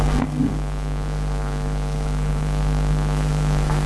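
Steady electrical mains hum, a low buzz with a stack of evenly spaced overtones, under a constant hiss.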